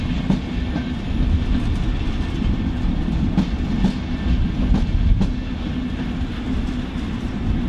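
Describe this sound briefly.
Deutsche Bahn Intercity coaches rolling slowly past, wheels clattering over rail joints and points with irregular sharp clicks.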